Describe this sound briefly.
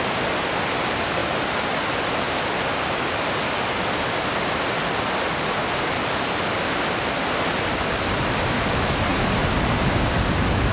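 Steady, loud rush of a large waterfall pouring into its plunge pool.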